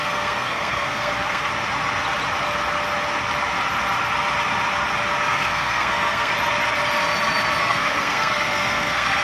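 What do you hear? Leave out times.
HO scale model freight train rolling past on the curve.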